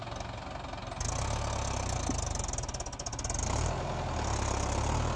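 Mahindra 575 DI SP Plus tractor's diesel engine running with a clattering beat as the tractor works a mounted disc plough through mud. The engine picks up speed about a second in and again near four seconds in.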